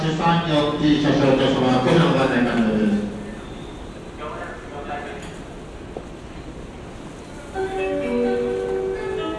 Japan, Kyōto-fu, Kyōto-shi, Shimogyō-ku, 京都府京都市下京区烏丸通塩小路下ル東塩小路町 Kyoto Station Building - 201811302220 JR Kyoto Station Kosei Line Platform
Title: 201811302220 JR Kyoto Station Kosei Line Platform
Date: 201811302220
Recorder: Zoom F1
Microphone: Roland CS-10EM
Location: Kyoto, Kyoto, Japan
GPS: 34.985487, 135.759484
Content: binaural trains platform people coughing noise alarm approaching kyoto japan japanese warning station night
30 November 2018